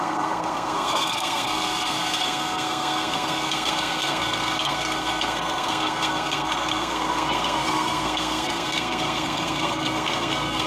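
A professional cotton candy machine running, its motor spinning the head in a steady hum. A brighter hiss joins about a second in and carries on to the end.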